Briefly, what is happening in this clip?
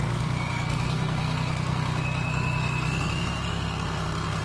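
Volvo Penta D6-350 marine diesel engine, a turbocharged inline six, running on a test stand: it idles with an even pulse.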